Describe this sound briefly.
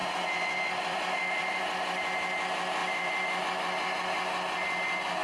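RC Mercedes-Benz truck's sound module playing a diesel engine running with a reversing beeper sounding in a regular series of beeps as the truck backs its lowboy trailer.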